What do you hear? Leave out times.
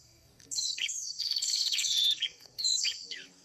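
Bird-lure recording of golden-bellied gerygone and white-eye calls layered with another small songbird: a dense, unbroken run of high, falling and sliding whistles, with bursts of buzzy chattering between them.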